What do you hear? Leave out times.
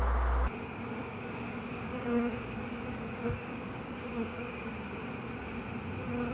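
A large mass of honey bees buzzing, a dense steady hum from an opened colony.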